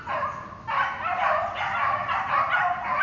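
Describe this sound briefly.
A pack of beagles baying as they run a rabbit.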